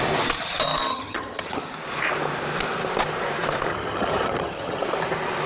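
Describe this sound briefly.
Skateboard wheels rolling over concrete at close range, loud and continuous, with frequent clacks and knocks from the boards.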